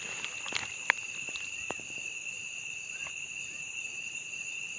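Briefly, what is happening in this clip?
Crickets trilling steadily at two high pitches in a night insect chorus.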